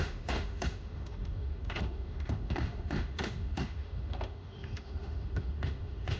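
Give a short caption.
Hand hammers driving nails along the top edge of vinyl siding panels into the wall, in quick runs of sharp strikes with short pauses between nails.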